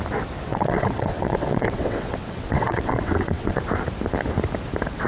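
Belgian Malinois chewing a plastic frisbee: quick, irregular crunches and clicks of teeth on the disc, with one sharp crack about one and a half seconds in.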